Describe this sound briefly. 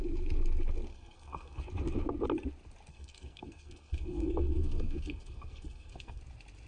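Muffled underwater sound of a spearfishing dive, picked up by a camera in a waterproof housing.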